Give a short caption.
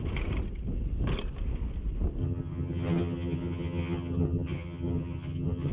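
Mountain bike descending a dirt and gravel trail at speed: tyres crunching over the ground, with frequent sharp rattles and clacks from the bike over bumps. Wind buffets the camera microphone in a steady low rumble.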